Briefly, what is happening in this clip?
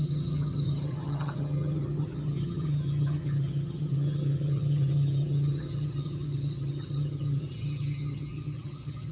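Steady low drone of a running engine.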